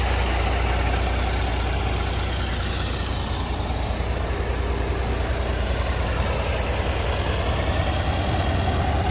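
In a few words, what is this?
truck engine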